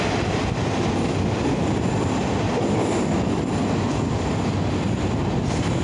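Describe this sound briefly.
Metro train pulling out of the station and running off into the tunnel: a steady rumble of wheels on rail.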